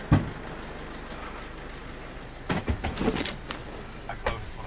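Luggage being handled in a minivan: a sharp knock and a heavy thud right at the start, then scattered clatter and rustling around three seconds in, over the van's low steady engine hum.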